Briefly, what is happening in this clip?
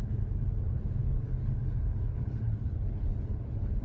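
Car driving along a narrow country road, heard from inside the cabin.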